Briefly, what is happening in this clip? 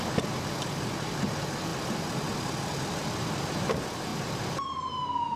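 Steady engine noise from idling fire apparatus, with a few faint clicks.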